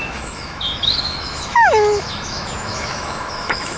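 Outdoor ambience with small birds chirping, and one falling animal call about two seconds in. A single sharp click comes near the end.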